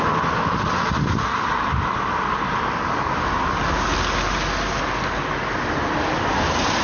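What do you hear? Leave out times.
Road traffic passing a pelican crossing.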